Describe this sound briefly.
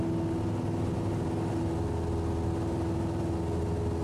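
Cessna 172's piston engine and propeller running at a steady, unchanging drone, heard inside the cabin in flight.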